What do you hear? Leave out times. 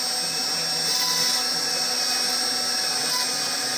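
CNC router spindle running while its bit mills a foam sculpture, a steady whine of several tones over a hiss of cutting.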